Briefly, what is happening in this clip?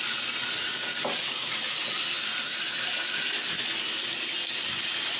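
Bath tap running steadily into a filling bathtub, water splashing into water.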